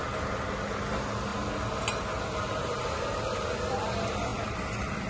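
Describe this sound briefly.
Restaurant dining-room ambience: a steady hum of air conditioning under a murmur of distant voices.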